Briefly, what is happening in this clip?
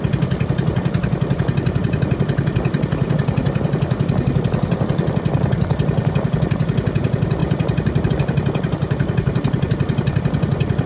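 Outrigger fishing boat's small engine running steadily under way, a fast, even mechanical beat that holds unchanged throughout.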